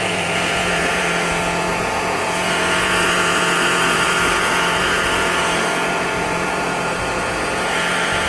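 Electric hand blender on its chopper-bowl attachment running, puréeing chickpeas with tahini and water into hummus. It stops for a moment just after the start, then runs steadily and loudly.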